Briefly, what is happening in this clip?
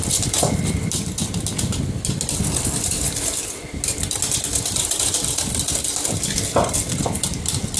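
Metal spoon stirring sticky melted marshmallow in a ceramic bowl, with quick repeated clicks and scrapes against the bowl, over a steady low rumble.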